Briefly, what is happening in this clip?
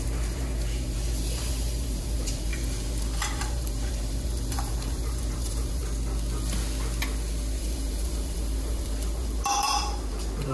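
Breaded fish fillets frying in butter in a hot cast-iron skillet.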